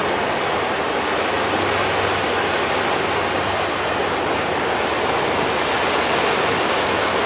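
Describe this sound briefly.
Steady rushing of river water and the wash of a passing inland tanker, at an even level with no distinct events.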